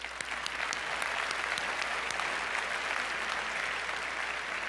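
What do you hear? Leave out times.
Audience applauding.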